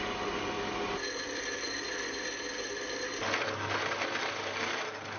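Metal lathe running under cut, a twist drill boring into spinning steel, with a steady motor whine. The sound changes abruptly about one and three seconds in and stops suddenly at the end.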